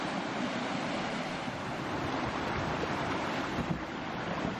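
River water rushing steadily down a rocky cascade.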